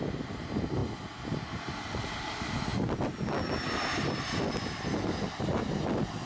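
Jet engines running at low power over a steady rumble, with a thin high whine that sinks slowly in pitch through the middle: a regional jet with rear-mounted turbofans taxiing.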